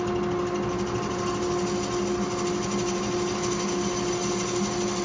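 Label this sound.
wood lathe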